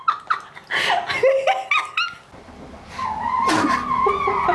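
Women laughing in a small tiled bathroom, in short bursts at first and then in a drawn-out wavering high note near the end.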